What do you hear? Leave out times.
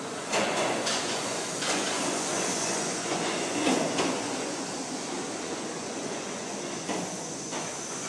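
Subway train pulling into an underground station: rumbling with sharp clacks as the wheels cross rail joints.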